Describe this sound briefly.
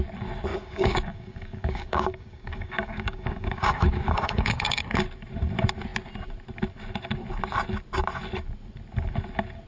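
Close-up handling noise from a firefighter working with a fire hose and gear.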